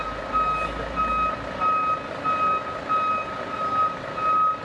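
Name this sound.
reversing alarm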